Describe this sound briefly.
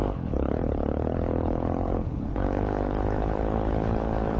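Yamaha XT660R's 660 cc single-cylinder four-stroke engine pulling under throttle while riding, through an Akrapovič titanium exhaust fitted without its baffle.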